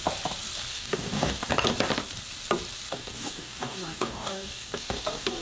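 Diced onions sizzling in butter in a metal frying pan, stirred with a wooden spatula that scrapes and taps against the pan in short clicks over a steady hiss.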